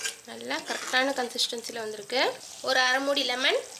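A woman's voice talking, with a ladle stirring thick chana masala gravy simmering in a steel pot underneath.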